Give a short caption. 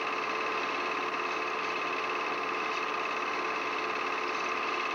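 A film projector running steadily: an even mechanical whir with a constant hum.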